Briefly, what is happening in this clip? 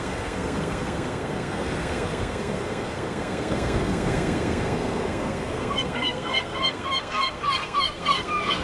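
Ocean surf washing steadily.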